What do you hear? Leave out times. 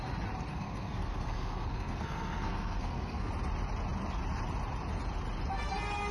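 Low, steady rumble of a heavy road train of trucks being towed slowly past by a Fowler A4 traction engine, growing a little louder as it nears.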